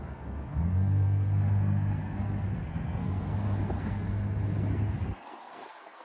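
Road traffic: cars driving past close by, with a low steady hum that starts about half a second in and cuts off suddenly about five seconds in.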